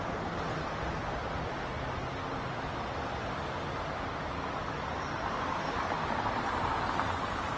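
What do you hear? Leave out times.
City street traffic: a steady wash of passing cars and other vehicles.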